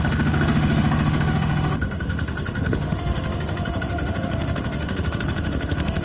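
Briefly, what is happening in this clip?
Two-wheel walking tractor's single-cylinder diesel engine running steadily under load as it hauls a loaded trailer through deep mud.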